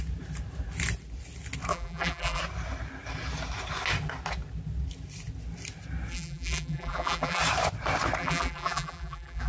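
Hands handling a dashboard figure and its cardboard box base on a table: scattered scrapes and clicks, with one sharp click about four seconds in and a longer, louder scraping rustle near the end.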